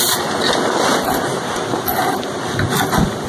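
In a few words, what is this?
hand tap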